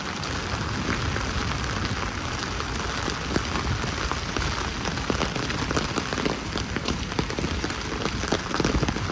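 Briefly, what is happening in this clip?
Heavy rain falling and splashing steadily on hard surfaces, with many individual drops ticking close by.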